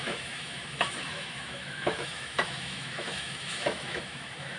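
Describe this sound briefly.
Wooden spatula stirring and scraping crumbled shark-fish mixture frying in oil in a metal pot.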